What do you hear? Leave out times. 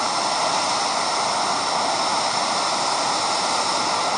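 Jet noise from an F-22 Raptor's twin Pratt & Whitney F119 turbofan engines in flight: a steady, loud rushing sound with faint high tones that drift slightly in pitch.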